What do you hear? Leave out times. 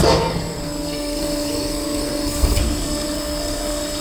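Steinex hydraulic stone splitter running with a steady hum while granite blocks are shifted on its steel table, giving loud stone-on-steel knocks.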